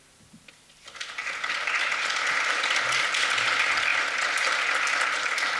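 Audience applauding, a dense clatter of many hands that begins about half a second in, right after a piano piece ends, and holds steady for several seconds.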